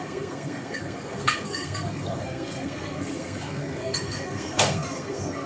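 A metal spatula clinking against dishes: a sharp clink about one and a half seconds in and a louder one about four and a half seconds in, over a steady low background noise.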